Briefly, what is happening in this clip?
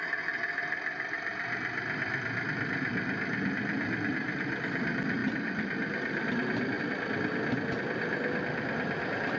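Battery-electric miniature locomotive under way on a raised track.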